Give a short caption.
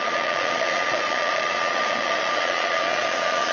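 Embossing heat gun blowing steadily over a wet watercolour card to dry it.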